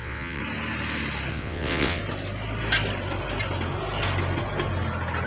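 Opel Frontera 2.2 SUV's four-cylinder engine, running on LPG, humming steadily at low revs as the vehicle comes down a sandy slope and passes close by, growing louder as it nears. A few sharp knocks cut in about one and a half, two and a half, three and a half and five seconds in.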